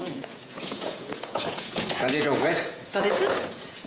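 Small hard objects clinking and rattling as they are rummaged through and sorted by hand, in a series of light clicks. A voice is heard briefly in the second half.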